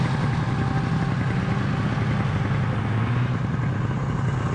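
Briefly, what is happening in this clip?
Vintage two-stroke snowmobile engine running loud and steady at idle.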